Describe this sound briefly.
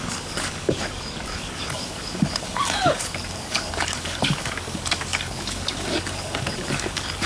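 Four-and-a-half-week-old puppies moving about on grass, faint: scattered small knocks and rustles.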